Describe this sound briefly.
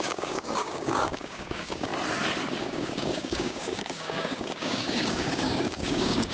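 Snowboard sliding and scraping over snow, a continuous rough noise with many small knocks, mixed with wind and handling noise on the camera microphone.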